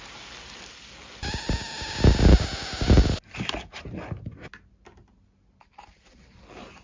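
Cardboard packaging handled while a box is unpacked: a loud patch of cardboard rubbing and sliding with low knocks, starting and stopping abruptly about one and a half seconds in, then scattered light clicks and taps as the lid and a foam sheet are lifted.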